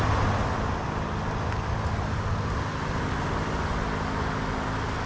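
Steady hum of road traffic heard through the trees.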